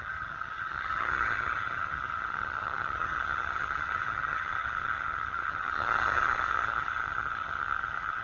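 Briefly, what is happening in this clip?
Riding noise of a bicycle on 700x35 Nimbus Armadillo tyres.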